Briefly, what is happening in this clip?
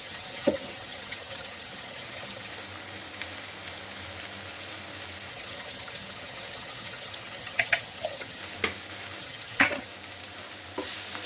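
Onions and tomatoes sizzling in a frying pan, with a few sharp clicks and taps along the way.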